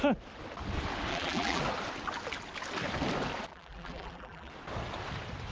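Small waves washing onto a sandy beach, with wind buffeting the microphone. A brief pitched cry comes near the start, and the noise drops abruptly about three and a half seconds in.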